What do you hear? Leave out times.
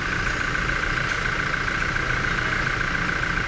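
Toyota's engine idling steadily, heard from beneath the vehicle during an automatic transmission fluid level check, with fresh fluid being filled until it overflows from the check plug.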